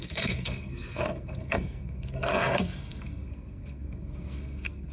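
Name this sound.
plastic part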